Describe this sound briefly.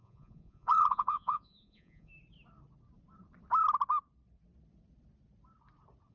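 Zebra dove (perkutut) cooing.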